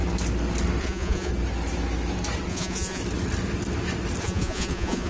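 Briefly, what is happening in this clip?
Scattered light clinks and taps of a spatula and flour container against a nonstick skillet as dry flour is added and stirred, over a steady low hum.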